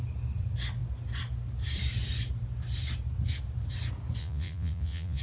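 Felt-tip marker drawing on paper: a quick string of short strokes, with one longer stroke about one and a half seconds in, over a low steady hum.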